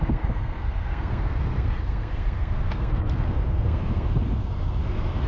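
Wind buffeting an outdoor microphone: a steady, fluttering low rumble.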